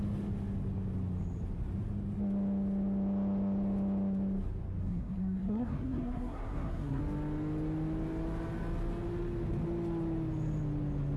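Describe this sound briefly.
BMW E46 M3's S54 inline-six running hard on a race track, heard from inside the cabin.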